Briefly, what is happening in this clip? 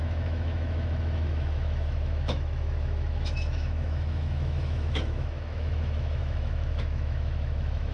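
John Deere 6506 tractor running at a steady speed while the slurry tanker fills through its suction hose, a loud constant drone with a deep hum.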